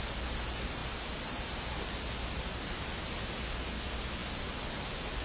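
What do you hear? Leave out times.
A faint, steady high-pitched tone that wavers slightly in level, over a low hum.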